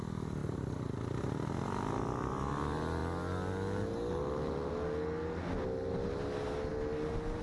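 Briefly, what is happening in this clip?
Tuned racing motorcycle engine accelerating hard.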